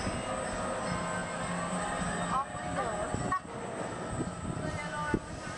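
Roller coaster station noise: people's voices over the rumble and rattle of the flying coaster's train and machinery, with a low hum about half a second in and a few sharp clicks.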